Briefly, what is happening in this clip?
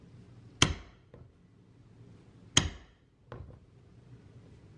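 A cobbler's hammer tapping small brass tacks into a leather shoe heel.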